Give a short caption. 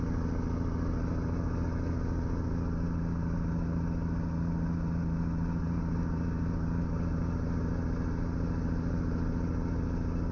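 1984 Mack R600's 237 inline-six diesel running steadily at an even pitch while hauling about 73,000 lb of corn, heard from inside the cab, with the loud note of its 5-inch straight-piped exhaust.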